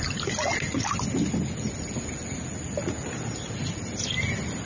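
Kayak paddle dipping and splashing in calm water, with a few light knocks and splashes in the first second or so, over a thin steady high-pitched tone.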